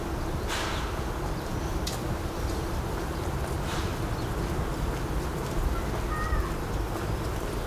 Poznan, Sobieskiego housing estate - linden tree
a linden tree with a swarm of bees and bumblebees buzzing and collecting nectar.